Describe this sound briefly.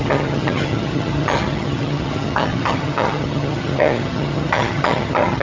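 Kitchen clatter: about a dozen sharp, irregular clinks and knocks of utensils and dishes, a few with a short ring, over a steady low roar.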